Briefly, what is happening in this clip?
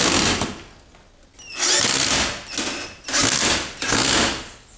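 Cordless drill/driver driving a screw into a kitchen cabinet in five or six short bursts, the trigger let go between them. The bit is not pressed hard enough into the screw, which the installer warns will strip the screw head.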